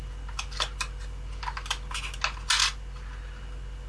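A quick run of about ten sharp, crisp clicks from a cut piece of stiff Lexan plastic being trimmed and handled, the loudest one about two-thirds of the way through.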